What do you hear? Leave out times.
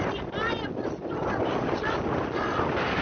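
Strong wind buffeting the microphone in a loud, steady rush, with a woman's voice shouting into it at intervals.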